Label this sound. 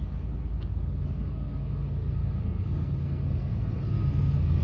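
train horn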